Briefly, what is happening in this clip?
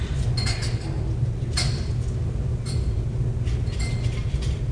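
Steady low room hum with several short, light clinks scattered through, like glassware or dishes being handled.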